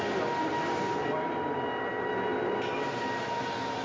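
Floor drum sander running steadily while sanding an old solid-wood parquet floor: a loud, even motor-and-abrasive drone with a constant high whine. The top-end hiss drops away for about a second and a half in the middle.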